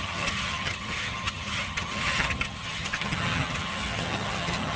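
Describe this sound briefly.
Small portable cement mixer running with a steady hum, its drum tipped to pour wet concrete into a metal wheelbarrow, with scattered scraping and knocking.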